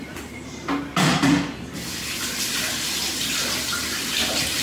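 A couple of knocks about a second in, then a kitchen tap running into a sink for about three seconds and shut off sharply.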